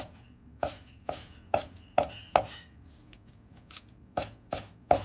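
Chinese cleaver chopping green onion into small rounds on a thick wooden chopping block: about a dozen short, sharp knocks at an uneven pace, roughly two a second.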